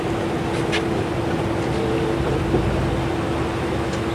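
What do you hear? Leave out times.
Steady low rumble with a constant droning hum, the machinery of a lake freighter coming in.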